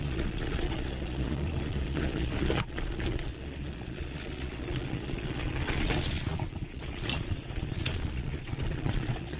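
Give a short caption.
Mountain bike rolling over a dirt trail, a steady low rumble from the tyres and the ride.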